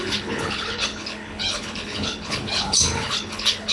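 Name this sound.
finch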